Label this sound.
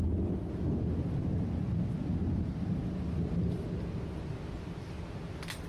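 thunder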